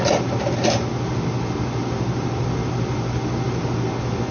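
Two short clicks of small parts being handled at a laptop's open Wi-Fi card bay, about half a second in, over a steady low hum of room noise.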